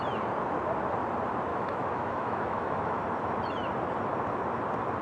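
Steady outdoor background roar of noise with no speech, with a couple of faint, short, high falling chirps.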